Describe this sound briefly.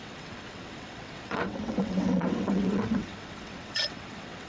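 Wooden toy tea set pieces being handled: light wooden clicks and knocks as the teapot lid and a cup are touched and set down on their wooden saucers.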